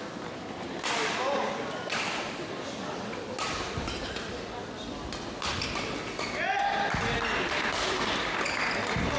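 Badminton rackets striking a shuttlecock in a rally: sharp cracks about every second or so, echoing in a large sports hall over background voices. A voice calls out loudly about three quarters of the way through.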